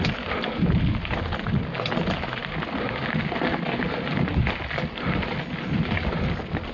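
CTM Scroll 2018 mountain bike riding down a rough dirt trail: a constant rumble of tyres over dirt and stones, broken by frequent sharp clicks and rattles from the bike.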